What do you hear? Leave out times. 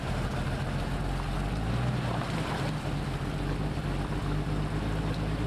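Jeep Wrangler engines running slowly along a muddy off-road trail, the engine note rising and falling with the throttle.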